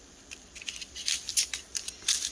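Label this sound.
plastic packaging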